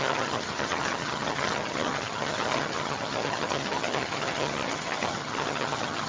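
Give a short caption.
Heavy hail coming down hard: a dense, steady clatter of countless hailstones striking the ground, a pickup truck and plastic wheelie bins.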